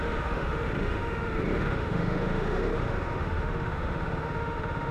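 Motorcycle engine idling, a steady, rapid low pulse, with some brief louder shifts near the middle.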